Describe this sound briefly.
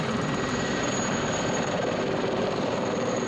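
Mil Mi-24V Hind E attack helicopter flying low and close. Its main rotor and twin turboshaft engines give a loud, steady rotor noise with a thin, steady high turbine whine on top.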